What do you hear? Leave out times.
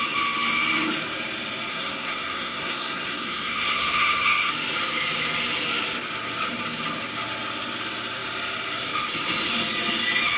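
Bandsaw cutting through a wooden shoe last, shaping its profile.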